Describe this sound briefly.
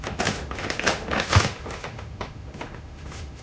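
A printed paper leaflet rustling and crinkling as it is handled and unfolded, in short irregular crackles.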